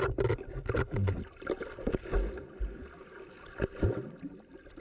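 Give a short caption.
Water sloshing and gurgling around a small boat, with frequent short knocks and splashes over a steady hum.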